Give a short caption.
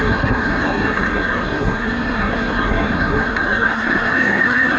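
Simulated P-51 Mustang engine sound from a Mr. RC Sound V4.1 system, played through the model's external speakers, idling.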